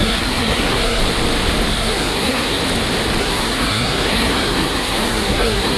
Fish pond, Provide fishing fish pond